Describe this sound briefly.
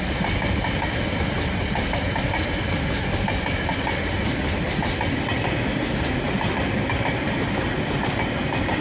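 TasRail freight wagons, container flats and empty log flats, rolling past: a steady rumble of steel wheels on the rails, with frequent clicks as the wheels pass over rail joints.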